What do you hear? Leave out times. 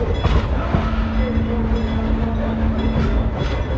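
Narrow-gauge steam train running, with a constant rumble and its wheels clicking over the rail joints.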